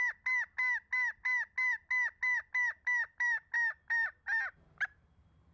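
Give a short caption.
Female green junglefowl calling.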